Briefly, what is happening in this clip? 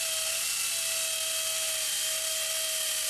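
Corded electric drill running flat out with a steady high motor whine.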